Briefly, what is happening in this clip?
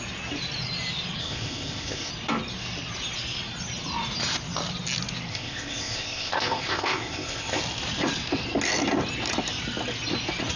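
Ratchet wrench on a long socket extension clicking in several short runs, with scattered metal clinks, as bolts on the bumper guard's mounting bracket are tightened.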